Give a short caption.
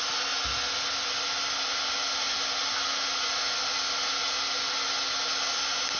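Steady fan-like whir with a low hum from a small electric melting furnace, running while molten copper is poured, with a few faint clicks.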